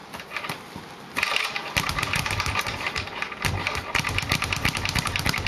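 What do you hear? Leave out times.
Title 5x8 speed bag being punched in a fast, continuous rhythm, rattling against the wooden rebound board.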